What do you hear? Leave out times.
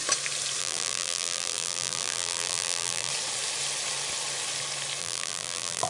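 Onion, ginger and garlic paste sizzling in hot oil in an aluminium pressure cooker as it is stirred with a spatula.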